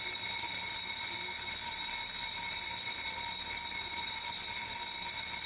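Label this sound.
departure bell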